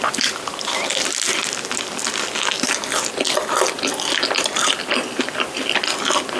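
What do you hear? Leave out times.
Close-miked biting and chewing of a cream-filled, chocolate-coated pastry: irregular crisp crunches with softer chewing between.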